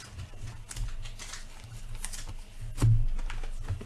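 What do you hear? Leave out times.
Trading cards being handled and stacked on a table.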